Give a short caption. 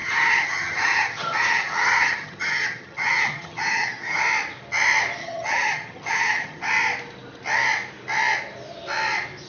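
House crows cawing harshly as they mob a barn owl.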